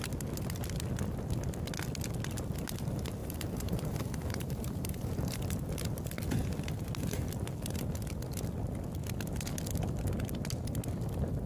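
Sound-design bed of scattered crackles and pops over a low steady rumble, with a sharper pop now and then.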